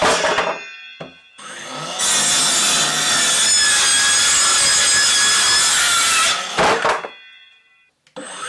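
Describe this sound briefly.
Kobalt 24V brushless cordless circular saw cutting through a painted wooden door.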